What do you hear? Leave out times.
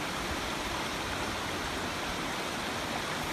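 Steady rushing of a river flowing nearby.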